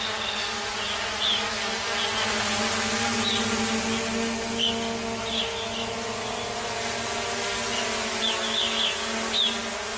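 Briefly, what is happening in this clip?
FPV quadcopter drone's propellers buzzing in a steady multi-tone hum, the pitch shifting slightly as the motors change speed. Short high chirps are scattered over it.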